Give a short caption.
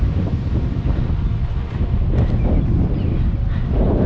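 Wind buffeting the microphone of a camera moving at cycling speed, a steady low rumble.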